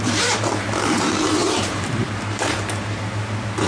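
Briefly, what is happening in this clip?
Zipper on a fabric travel briefcase being pulled open around the bag's edge in a series of short, uneven strokes. The zipper is a little dry and stiff from long storage.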